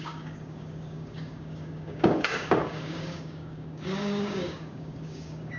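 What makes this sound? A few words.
water tap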